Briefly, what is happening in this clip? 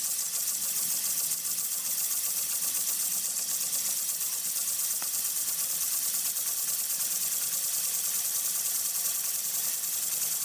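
Homemade model steam engine with a single power piston and flywheel, running steadily on steam from a propane-tank boiler. A loud, steady hiss of steam carries a fast, even beat of the strokes.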